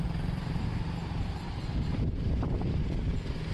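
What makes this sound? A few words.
traffic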